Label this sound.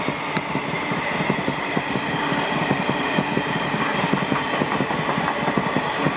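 train horn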